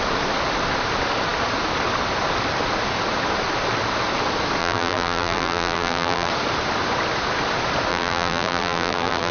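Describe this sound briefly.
Mountain stream flowing and babbling over rocks: a steady, unbroken rush of running water.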